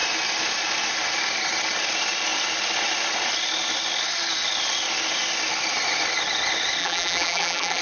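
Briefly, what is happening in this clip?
Small handheld electric chainsaw running continuously as it cuts through a cherry tree branch, its motor and chain whine wavering in pitch.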